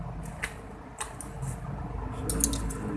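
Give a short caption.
A spoon and fork clicking and scraping in cardboard food boxes while mixing sauced spaghetti and scooping rice.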